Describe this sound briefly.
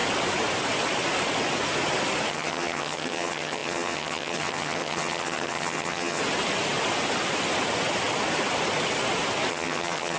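Small mountain creek rushing over rocks and riffles, a steady, unbroken whoosh of white water. It is running high with rain and snowmelt.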